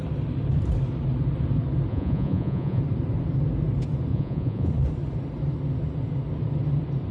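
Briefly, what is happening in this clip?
Steady low rumble of a car's engine and tyres on a highway, heard from inside the moving car.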